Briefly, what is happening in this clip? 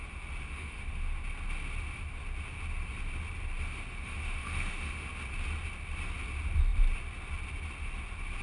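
Steady wind rush and low road rumble of a moving car, picked up by a camera mounted on the car's exterior.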